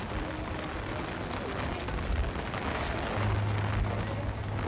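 Light rain falling on wet paving: a steady hiss with faint scattered drip ticks. A low steady hum comes in a little past halfway.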